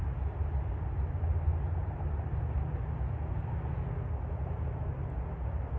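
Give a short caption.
Interstate highway traffic: a steady low rumble of passing cars and semi trucks.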